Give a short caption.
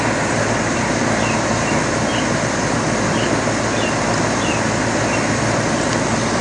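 Steady whirring hum of an outdoor air-conditioner condenser unit running, fan and compressor.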